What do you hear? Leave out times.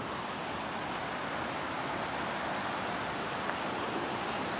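Steady rushing of a fast mountain stream running over rocks.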